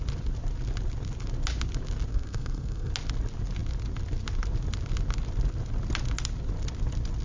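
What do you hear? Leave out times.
A steady low rumble with scattered sharp crackles and snaps.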